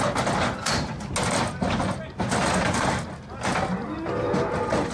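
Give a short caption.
Cattle mooing as they come off a livestock lorry.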